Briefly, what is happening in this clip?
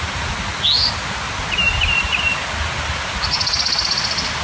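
Several songbirds singing in open country.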